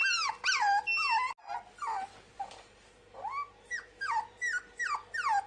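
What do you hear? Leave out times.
Poodle puppies whimpering and yipping.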